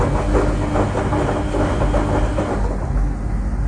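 Samsung front-load washing machine starting its wash cycle: a single sharp click right at the start, then a steady low hum with faint irregular noises over it.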